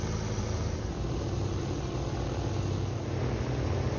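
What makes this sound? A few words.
aircraft engine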